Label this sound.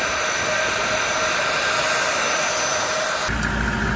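jet engine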